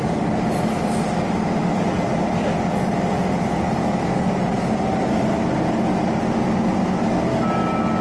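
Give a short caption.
An SMRT C151 metro train standing at the platform, its steady equipment and ventilation hum running throughout.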